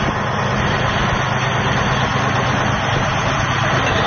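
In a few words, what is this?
bulldozer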